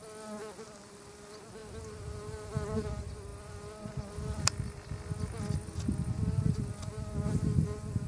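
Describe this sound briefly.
Flying insects buzzing, the buzz coming and going in several passes as they fly near and away.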